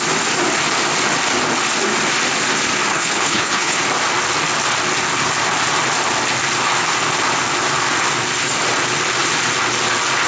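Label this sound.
blender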